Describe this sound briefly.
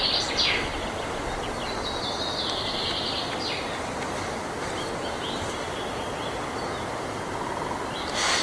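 Outdoor ambience.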